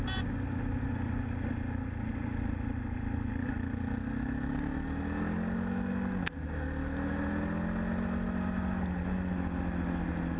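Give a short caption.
Suzuki Inazuma GW250's parallel-twin engine running under way, its pitch rising and falling as the rider accelerates and eases off, over a steady rush of road noise.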